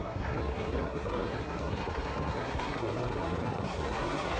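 Boeing AH-64 Apache attack helicopter in flight: a loud, steady rumble of rotor and twin turboshaft engines.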